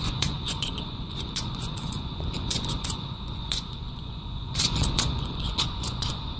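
Cupronickel 50p coins clinking and clicking against each other in the hand as a stack is thumbed through one coin at a time: short light metal clicks, several half a second in irregular clusters, over a faint steady high whine.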